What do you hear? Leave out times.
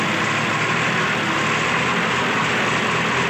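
Swaraj tractors' three-cylinder diesel engines running hard under load as the two chained tractors pull against each other in a tug-of-war.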